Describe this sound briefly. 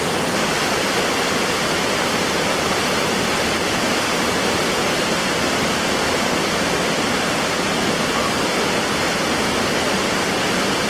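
Fast-flowing muddy floodwater rushing across a street and through yards, a loud steady rush of storm runoff after thunderstorms.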